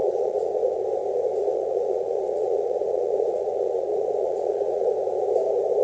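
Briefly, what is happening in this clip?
Ham transceiver receiving Morse code (CW) on the 6-metre band.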